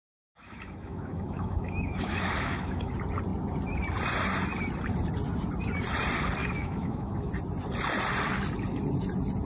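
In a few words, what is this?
waves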